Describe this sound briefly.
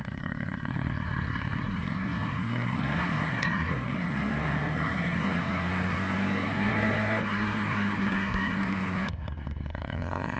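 2007 Buell XB9SX's air-cooled V-twin heard from right beside the muffler while riding.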